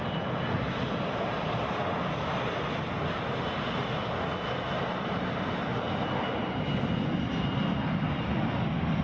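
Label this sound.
jet airliner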